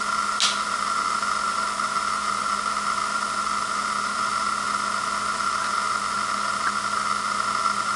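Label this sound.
room hum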